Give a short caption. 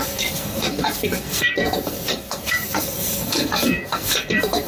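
Noodles and vegetables sizzling in a hot wok while they are stir-fried, with a metal ladle scraping and clanking against the wok many times over.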